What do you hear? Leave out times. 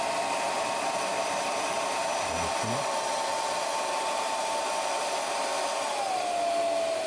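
Unix UN-A3056 Super D+ hair dryer running on a high setting: a steady high whine over rushing air.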